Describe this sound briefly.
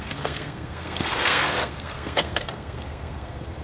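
Shuffling footsteps and rustling in dry fallen leaves and heavy clothing as a man moves and crouches, in several short bursts.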